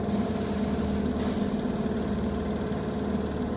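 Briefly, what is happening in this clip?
Electric train pulling in and stopping at the platform. It grows louder as its motor whine falls in pitch while it brakes. A series of short hissing bursts of air from the brakes follows, and the stopped train stands with a steady hum from its equipment.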